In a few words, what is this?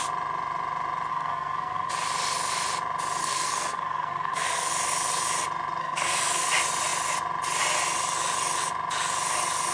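airbrush compressor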